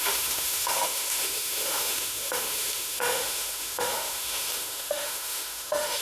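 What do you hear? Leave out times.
A spatula scrapes and knocks against a nonstick frying pan as fried chicken filling is scooped out onto a plate.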